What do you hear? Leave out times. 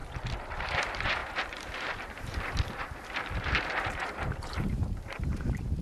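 Wind buffeting the microphone, with water washing along the hull of a small sailing trimaran as it comes about. A rougher rushing.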